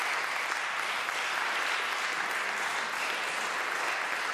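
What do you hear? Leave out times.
Audience applauding steadily at the close of a lecture.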